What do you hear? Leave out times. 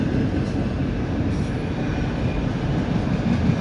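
CSX autorack freight cars rolling past on steel wheels: a steady, continuous rumble of wheels on the rails.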